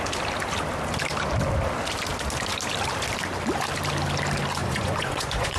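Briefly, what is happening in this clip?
Shallow creek water running steadily around a wading angler.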